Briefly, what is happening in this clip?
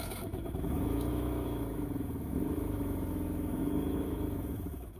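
Carbureted Mercury two-stroke outboard being cranked.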